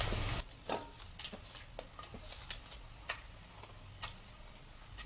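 Whole spices, cumin seeds and bay leaves, tempering in hot oil in a steel pot: faint, scattered crackles and ticks, a few each second.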